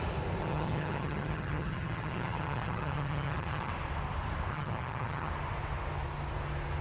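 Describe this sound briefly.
Jet engine noise from an Airbus A321neo's Pratt & Whitney PW1100G geared turbofans as the airliner moves on the runway.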